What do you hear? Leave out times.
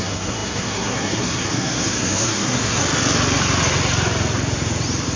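Steady road traffic noise.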